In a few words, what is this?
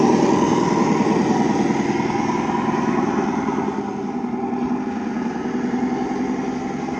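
model truck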